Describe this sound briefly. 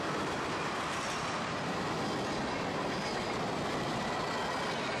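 Freight train cars rolling past at speed: a steady, loud clatter of steel wheels on the rails, with faint high squealing tones from the wheels.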